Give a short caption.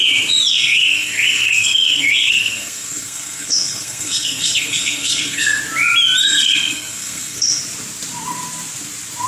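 Chinese hwamei (Garrulax canorus) singing: a rapid, varied stream of slurred whistled phrases.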